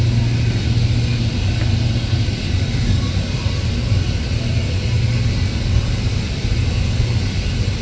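Steady low hum with a faint hiss above it, unchanging throughout.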